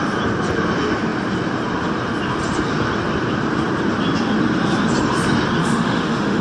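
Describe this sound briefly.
Daejeon Metro Line 1 train running through a tunnel: a steady rumble and rush of wheels on rails, with faint scattered clicks.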